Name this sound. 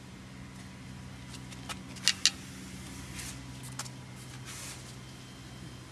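machine hum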